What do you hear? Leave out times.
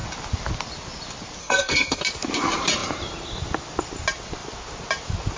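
Metal clinks and knocks as a cast-iron Dutch oven is lifted by its wire bail off a rocket stove's metal pot grate.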